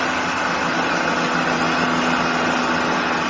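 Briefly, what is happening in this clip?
Triumph Tiger 800 XCA's three-cylinder engine running at a steady cruise, its pitch drifting gently up and down with road speed under a haze of wind and road noise.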